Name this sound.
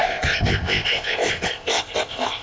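laughter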